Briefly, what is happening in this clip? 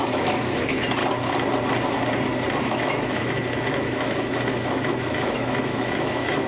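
Drill press running with a steady motor hum.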